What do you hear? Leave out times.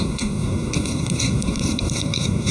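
Small precision Phillips screwdriver undoing the tiny screws of a Samsung Galaxy Ace's plastic rear housing: faint, irregular clicks and scratches of the bit working in the screw heads and of the phone being handled.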